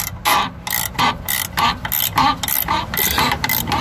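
Ratcheting wrench clicking in short repeated bursts, about two to three a second, as it is swung back and forth on the 18 mm top nut of a truck's rear shock absorber to loosen it.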